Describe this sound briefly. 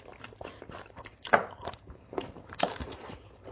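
People chewing and biting crisp home-cooked food.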